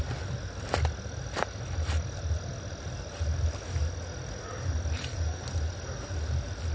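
A cricket trilling steadily at a single high pitch, stopping near the end, over a low uneven rumble. A few light clicks sound now and then.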